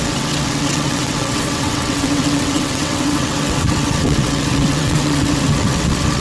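A steady mechanical hum with a held low tone, from a machine running in the background, with a few light handling knocks about halfway through.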